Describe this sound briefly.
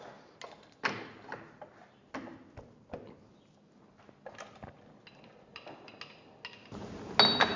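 Metal clicks, knocks and clinks from handling a lathe's four-jaw chuck, rigged with an eyebolt and a crane.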